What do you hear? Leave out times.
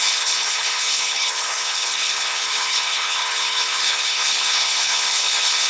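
Pneumatic air chisel hammering at steel chassis rivets.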